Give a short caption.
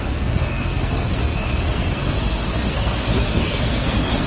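Small saddle-tank steam locomotive running slowly toward the listener, a steady low rumble that grows slightly louder as it nears.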